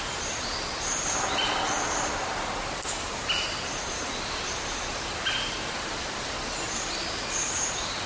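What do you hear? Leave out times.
Wild forest birds calling at dawn.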